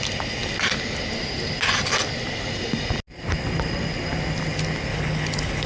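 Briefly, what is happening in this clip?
Chicken soup simmering in a stainless steel pot: a steady bubbling hiss with scattered small pops and crackles.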